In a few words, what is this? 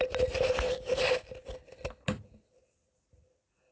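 fluorescent lamp starter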